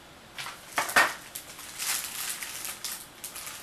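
Clear plastic packaging bag crinkling and rustling as it is handled, in irregular bursts, the loudest about a second in.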